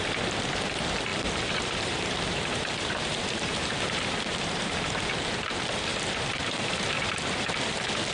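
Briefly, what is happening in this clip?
Rain falling steadily, a soft even hiss with many scattered, irregular drop ticks.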